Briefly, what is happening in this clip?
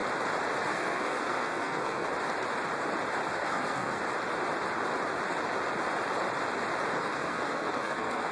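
Steady rush of wind over a motorcycle-mounted camera's microphone while riding along a street, with road noise under it.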